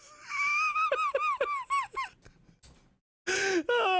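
A man laughing hard in high-pitched squeals: a rapid run of rising-and-falling squeaky cries, then a short pause and a breathy gasp near the end.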